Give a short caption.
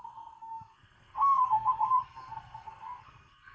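Caged zebra dove (perkutut) cooing.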